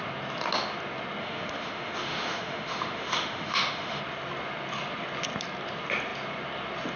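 A dog chewing a raw carrot: a handful of sharp, wet crunches at irregular intervals over a steady hiss.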